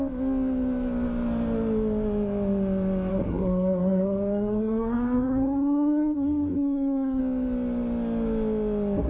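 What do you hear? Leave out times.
Kawasaki ZX25R's 250 cc inline-four running through a loud aftermarket exhaust with an enlarged 60 mm stainless elbow. Its pitch rises and falls with throttle at low road speed, with several quick dips.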